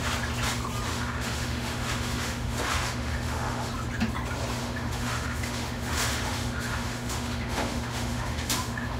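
Juvenile Nile monitor lizard eating a toad: irregular soft clicks and crackles of its jaws working on the prey, over a steady low hum.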